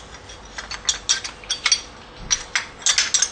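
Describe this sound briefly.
Steel gears, gear shafts and shift forks of a BE4 gearbox clinking and knocking together as they are handled and lifted out of the casing.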